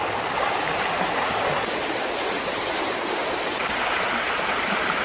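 Shallow rocky creek running over stones: a steady, even rush of flowing water.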